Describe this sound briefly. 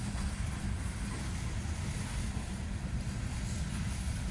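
Freight cars rolling past: a steady rumble of steel wheels on the rails, with a clickety-clack of wheels over the rail joints.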